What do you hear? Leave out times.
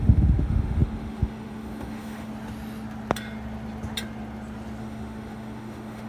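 Embraco hermetic refrigerator compressor running with a steady hum.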